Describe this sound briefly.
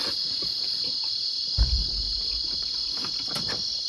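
Steady chorus of crickets, with soft clicks and smacks of eating by hand.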